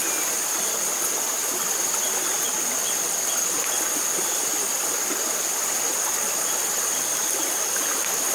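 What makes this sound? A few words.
insects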